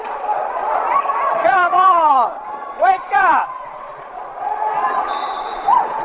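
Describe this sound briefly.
Basketball shoes squeaking on a gym floor during play: a string of short, sharp squeaks that swoop up and down in pitch, over a steady background of gym noise.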